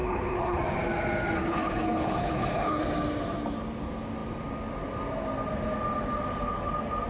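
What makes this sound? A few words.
electric train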